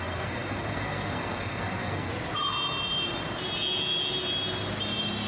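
Heavy rain and vehicles moving along a flooded road: a dense, steady hiss of downpour and water with traffic running through it. About halfway in, a steady high-pitched whine joins and holds.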